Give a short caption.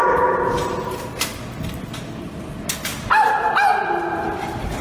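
Small dogs barking and yipping.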